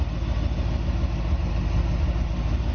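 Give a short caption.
1969 Ford Bronco's 351 V8 running steadily through a Flowmaster dual exhaust, a low, even engine note.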